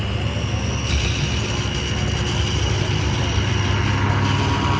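Paramotor engines droning steadily overhead, with a high steady whine that gets stronger about a second in.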